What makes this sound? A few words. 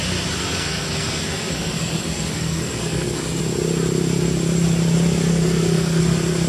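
engine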